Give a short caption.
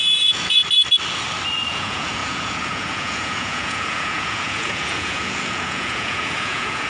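Steady city street traffic noise: a continuous hum of passing cars, motorbikes and auto-rickshaws.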